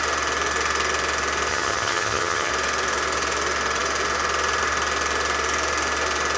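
Home-movie film projector running: a steady mechanical running sound with a thin, steady high whine over a low hum.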